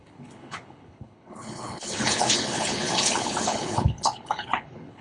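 Tap water running into a bathroom sink for about two and a half seconds, then shut off, followed by a few splashes and small knocks.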